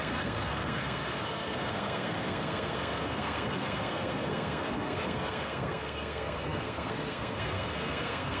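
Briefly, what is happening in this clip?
A short-takeoff, vertical-landing jet fighter hovering, its engine a loud, steady roar with a high whine through it.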